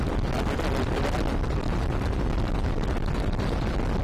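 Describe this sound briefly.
Loud, steady wind rush on the microphone of a moving motorcycle, with the bike's engine note rising and falling faintly underneath.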